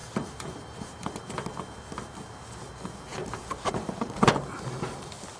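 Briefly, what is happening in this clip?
Hands and a screwdriver fitting a dimmer switch into a plastic electrical box: scattered small clicks and scrapes of metal and plastic.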